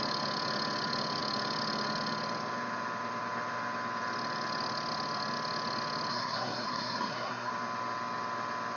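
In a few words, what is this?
milling machine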